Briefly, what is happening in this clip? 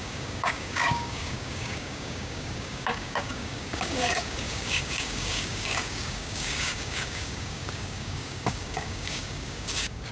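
Sharp knocks of hand tools striking wood, some single and some in quick runs of four or five strikes, with a duller low thump in between.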